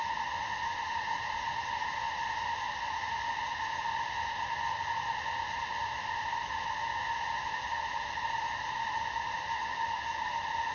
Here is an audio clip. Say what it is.
Soundscapes > Urban
wind through the antennas day ambience 1
Northern Cross Radio Telescope ambience recorded with zoom h6 at Medicina Radio Observatory
ambience, antenna, antennas